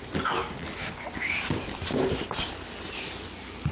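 A dog giving a few short whimpers and yips while playing, with a few light knocks in between.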